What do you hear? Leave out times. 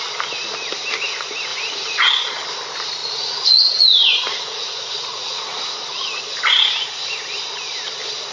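Philippine trogon calling.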